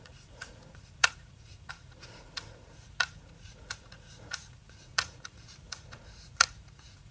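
Scattered light clicks and taps from a small 3D-printed plastic case and its parts being handled on a desk, about ten irregular clicks, the sharpest about a second, three, five and nearly six and a half seconds in.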